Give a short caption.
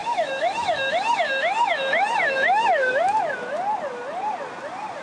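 Vehicle siren on a fast yelp.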